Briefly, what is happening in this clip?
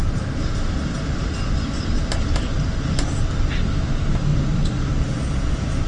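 Steady low rumble of a moving road vehicle, heard from on board, with a few light clicks scattered through it.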